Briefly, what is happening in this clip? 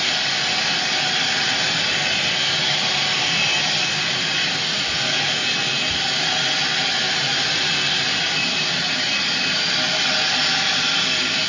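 Ridgid 16-gallon, 6.25 peak horsepower wet/dry shop vacuum running at full suction: a loud, steady whine and rush of air as its floor nozzle works over carpet.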